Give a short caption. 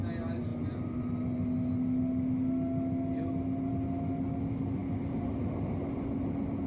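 Inside a moving Siemens Avenio low-floor electric tram.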